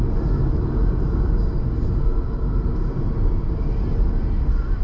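Car driving along: a steady low rumble of engine and road noise, with no distinct events.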